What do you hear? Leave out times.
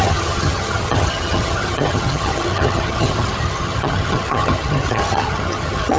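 A wooden spatula stirring and tossing flattened rice (poha) in a kadhai.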